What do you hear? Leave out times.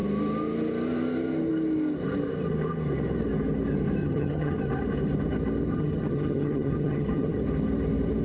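Race truck engine running hard at racing speed, its pitch dropping and climbing again as it slows for the turns and accelerates back out.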